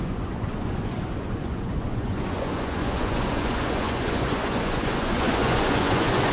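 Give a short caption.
Ocean surf washing against the rocks of a jetty, a steady rushing noise with some wind.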